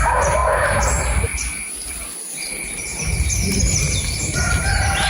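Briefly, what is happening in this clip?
Wild birds calling, faint.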